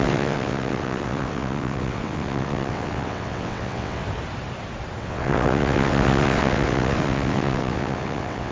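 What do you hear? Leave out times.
Small waves breaking on a sandy beach and washing up the shore.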